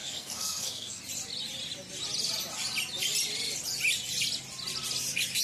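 Caged birds, a crowded cage of Javan mynas among them, chirping and squawking in a dense, overlapping chorus of short, sharp calls. The calls grow thicker and louder about halfway through.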